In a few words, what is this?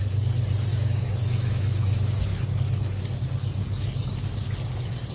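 water feature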